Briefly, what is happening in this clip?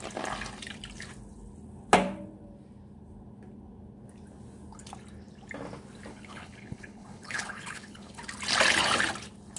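Wet sponges being squeezed and worked under a running tap in a stainless steel sink partly full of water: repeated splashing, sloshing squeezes with calmer stretches of flowing water between them, as the Ajax cleaning paste is rinsed out.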